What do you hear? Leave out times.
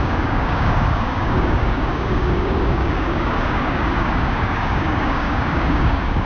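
Steady city road traffic noise, heard from a moving bicycle with wind rumbling on the microphone.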